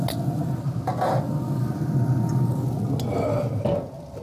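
Metal tongs clicking against a Traeger pellet grill's grate over a steady low rumble. The grill lid shuts with a loud clank about four seconds in, and the rumble drops away after it.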